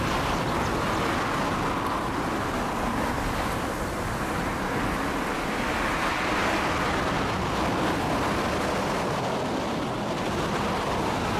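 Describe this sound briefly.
Transavia Boeing 737's twin jet engines at takeoff power during the takeoff roll.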